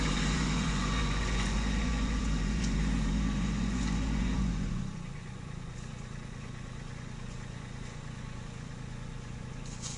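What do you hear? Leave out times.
Kubota B2601 compact tractor's three-cylinder diesel engine running.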